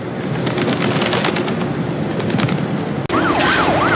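Ambulance siren wailing, its pitch sweeping up and down about twice a second, cutting in suddenly near the end. Before it there are faint bird calls.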